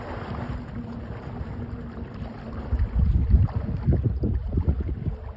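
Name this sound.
wading splashes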